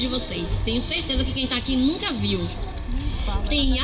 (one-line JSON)
{"title": "São Félix, BA, Brasil - Domingo no Porto", "date": "2014-03-23 18:15:00", "description": "Contos, Cantos e Acalantos: Apresentação da Canastra Real no Projeto Ourua (Casa de Barro) no Porto de São Félix. Gravado com Tascam DR 40.\nPaulo Vitor", "latitude": "-12.61", "longitude": "-38.97", "altitude": "6", "timezone": "America/Bahia"}